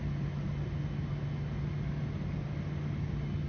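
Steady cabin noise inside a Boeing 777-300ER on its final descent: the drone of its GE90-115B engines and the airflow, with a strong, even low hum.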